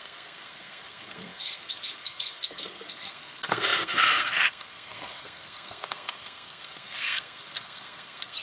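A bird chirps about five times in quick succession, high-pitched. Just after, a burst of noise lasts about a second and is the loudest sound. A fainter, higher burst and a few small ticks follow near the end.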